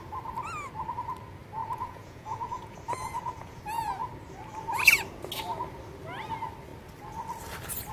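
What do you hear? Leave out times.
Animal calls.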